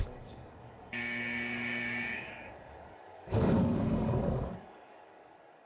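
A short thud, then a steady buzzer tone for about a second and a half, then a loud bear roar lasting about a second that fades away.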